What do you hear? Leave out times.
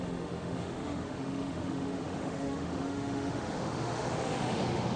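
Cars and pickup trucks driving across a railroad crossing.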